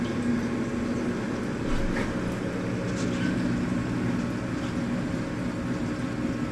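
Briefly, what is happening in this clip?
Saltwater reef aquarium's pumps and filtration running: a steady motor hum over the even rush and bubbling of moving water, with a few light ticks.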